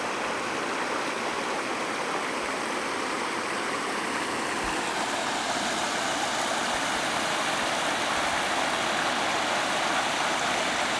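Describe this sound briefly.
Creek water running over a gravel bed, a steady rush.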